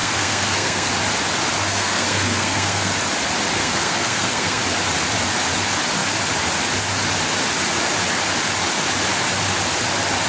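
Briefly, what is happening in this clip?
Shallow river water rushing over rock ledges in a small cascade: a steady, full hiss of falling and running water.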